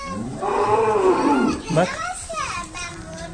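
A newborn lamb bleating once, a long wavering call lasting over a second.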